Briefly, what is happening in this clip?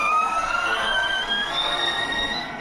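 NIO 333 Gen3 Formula E car's electric drivetrain whining as it accelerates, a high whine that climbs steadily in pitch.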